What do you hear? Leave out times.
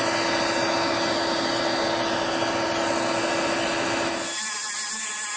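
Benchtop belt sander running, with a wooden lure blank sanded against the belt.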